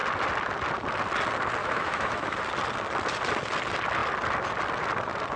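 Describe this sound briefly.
Steady rushing noise of a train in motion, with wind on the microphone.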